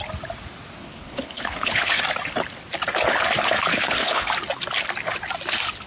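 Shallow muddy water splashing and sloshing as a plastic toy car is swished back and forth through it by hand to wash off the mud, in two spells: a short one about one and a half seconds in, and a longer one from about three seconds in until near the end.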